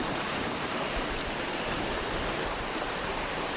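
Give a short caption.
Rough waves breaking and washing over boulders on a rocky lake shore, in a continuous rush of surf.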